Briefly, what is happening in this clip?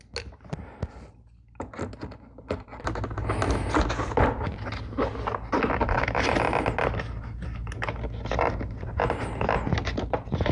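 A small hammer tapping a punch to drive the pivot pin into a door handle in a car's plastic door panel.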